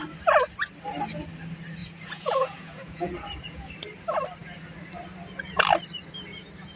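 Hen grey francolin giving about four quiet, short calls a second or two apart.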